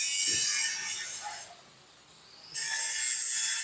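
Two harsh, rasping bursts of metalworking noise, each about a second and a half long, with a short pause between them.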